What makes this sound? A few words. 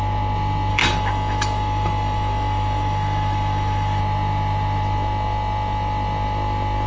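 hot air station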